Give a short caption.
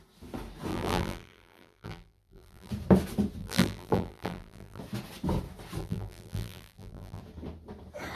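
A cardboard box being handled: a plastic bag is stuffed into it, the flaps are folded down and the box is picked up. It makes irregular rustling, scraping and a series of knocks and bumps, over a steady low hum.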